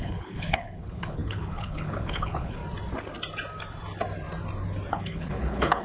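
Close-up wet chewing and lip-smacking of people eating rice and curry by hand, with many short sharp clicks and a steady low hum underneath.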